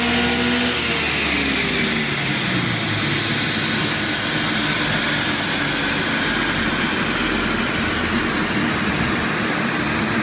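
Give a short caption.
Toyota 86's 2.0-litre flat-four boxer engine, breathing through a cat-back exhaust, on a full-throttle dyno power run. It runs at low steady revs.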